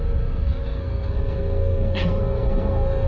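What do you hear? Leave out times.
Electric streetcar running, heard from inside the car: a steady low rumble of wheels on the rails under a steady electric motor hum.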